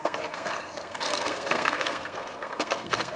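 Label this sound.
footsteps on gravel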